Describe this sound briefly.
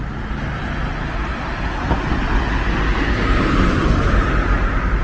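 Street traffic: a steady low rumble.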